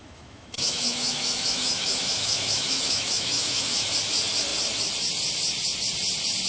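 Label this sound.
cicada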